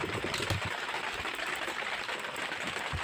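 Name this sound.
rain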